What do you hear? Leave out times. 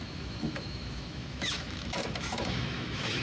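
Screwdriver working on terminal-block screws in an electrical control cabinet: scattered small clicks and scrapes.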